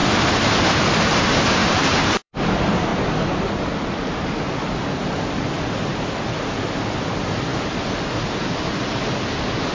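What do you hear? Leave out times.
Rushing water of a rocky mountain stream and waterfall, a loud steady rush.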